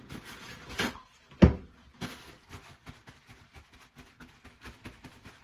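A paper towel rustling and crinkling as it is handled and used to dry a freshly shaved face. There is one sharp knock about one and a half seconds in, and small scattered clicks.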